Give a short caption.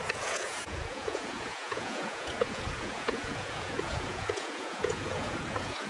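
Steady rushing of a stream.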